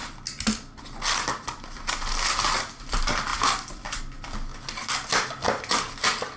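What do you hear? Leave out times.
A sealed O-Pee-Chee Platinum hockey hobby box being torn open by hand and its foil packs pulled out: crinkling wrap and packs, with tearing and many short sharp clicks.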